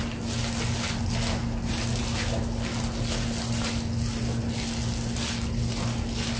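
Plastic-gloved hands squeezing and turning crumbly flour dough in a stainless steel bowl: soft, irregular rustling and scraping strokes over a steady low hum.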